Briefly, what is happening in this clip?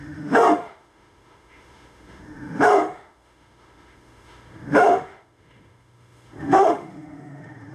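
Brindle pit bull giving territorial warning barks at people outside.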